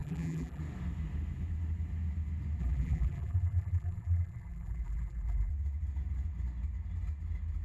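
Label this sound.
truck engine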